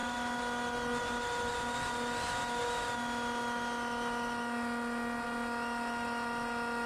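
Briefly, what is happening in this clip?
Radio-controlled flying-wing plane's motor and propeller, heard from the plane's own camera, running at steady high throttle: a steady whine over a hiss of rushing air.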